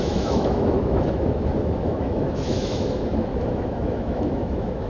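Interior sound of a 1924/25-built Berlin U-Bahn class A-I motor car running: a steady, dense rumble with two short high hisses, one at the start and one about three seconds in.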